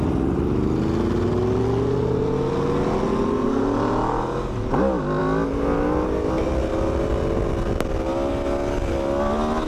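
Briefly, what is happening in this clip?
Aprilia RSV4 Factory's V4 engine, fitted with a Yoshimura exhaust, heard from the rider's seat. Its revs climb and drop again and again through the gears as the bike accelerates and slows along the road.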